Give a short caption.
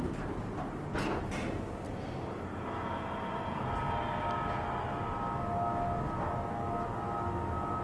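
Hydraulic elevator in motion: the pump motor hums steadily, with a whine of several steady tones while the car travels.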